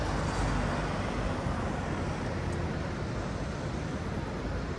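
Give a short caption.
City road traffic noise, a steady hum of passing vehicles.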